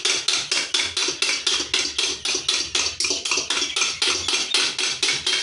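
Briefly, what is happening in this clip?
Eggs being beaten by hand in a bowl.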